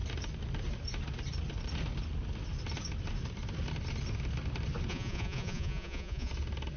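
Renault 4L's small four-cylinder engine running at a steady low drone, heard inside the cabin while the car drives over a rough gravel track. The body and fittings keep up a constant light rattling and clinking over the bumps.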